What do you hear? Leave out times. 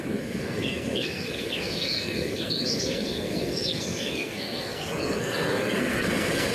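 Wind rushing over an open ship's deck and buffeting a GoPro's microphone, with the sea's noise beneath, swelling and easing in gusts.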